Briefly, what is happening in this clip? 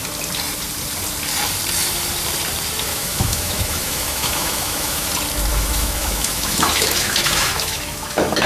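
Handheld shower head spraying water, a steady hiss.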